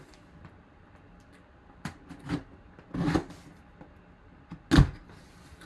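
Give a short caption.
Handling of a taped cardboard box: a knife slitting the packing tape, with scattered knocks and taps as the box is turned and set down.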